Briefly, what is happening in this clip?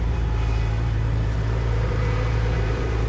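Heavy construction machinery's engine running steadily.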